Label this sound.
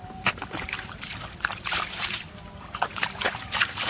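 footsteps in mud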